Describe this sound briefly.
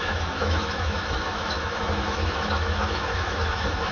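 Gasoline pouring steadily from a plastic gas can through its spout into the fuel tank of a Generac GP6500 portable generator.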